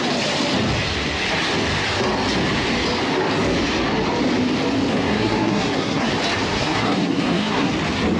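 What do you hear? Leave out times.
Big Thunder Mountain Railroad mine-train roller coaster running on its track through a tunnel: a loud, steady rumble and rattle of the train's wheels and cars.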